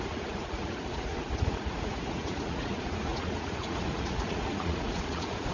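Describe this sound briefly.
Steady rain falling in a thunderstorm, a constant hiss with scattered sharp drop ticks.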